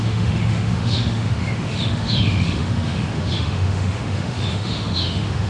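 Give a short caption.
Steady rain with birds chirping again and again over it, and a low rumble underneath.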